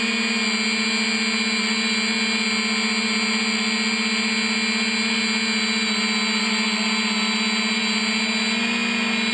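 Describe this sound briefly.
3DR Iris+ quadcopter's four electric motors and propellers buzzing steadily in flight, heard close up through the camera carried on the drone.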